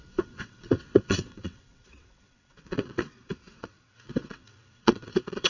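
Paintbrush dabbing and stroking on an acrylic painting panel, giving irregular light taps and clicks in short clusters.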